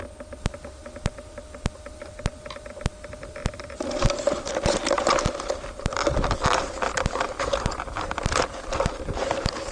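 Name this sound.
chewing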